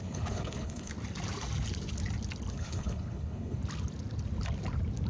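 Wind buffeting the microphone and sea water washing around a small outrigger boat, broken by a few sharp knocks: the loudest just after the start, another about four and a half seconds in.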